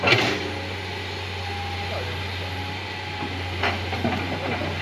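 Crawler excavator's diesel engine running steadily, with a few short, sharp knocks: one just after the start, one about four seconds in and one near the end.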